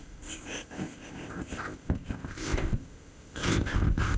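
Soft knocks and rustling, with a sharper knock about two seconds in and another about a second later. A louder, continuous rustling starts about a second before the end.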